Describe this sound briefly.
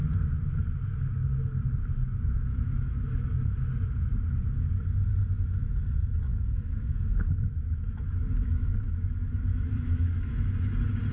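Exhaust of a 1995 Ford F-150's 5.0 L (302) V8 while the truck drives at a steady speed: an even low engine drone with no big revs.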